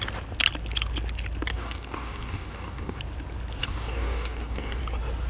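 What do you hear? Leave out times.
Several people chewing chewy rice cakes in thick black bean sauce.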